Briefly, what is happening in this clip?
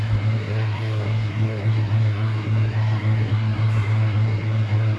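H0-scale model train running along the layout track: a steady low hum with a rolling rush over it.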